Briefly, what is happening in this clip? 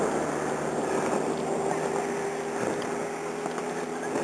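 Road traffic.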